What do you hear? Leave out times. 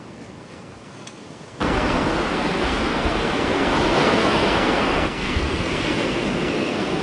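Ocean surf washing onto a sandy beach with wind, picked up by an on-camera Rode shotgun microphone with a furry windshield.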